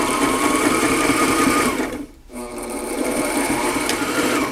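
Sailrite LS-1 walking foot sewing machine stitching cording in heavy corduroy, in two runs: it speeds up and runs steadily, stops briefly about two seconds in, then starts again and winds down near the end.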